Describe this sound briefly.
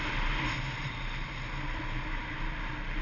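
Yamaha Ténéré 660's single-cylinder engine running steadily while riding a gravel track, mixed with wind rushing over the camera microphone.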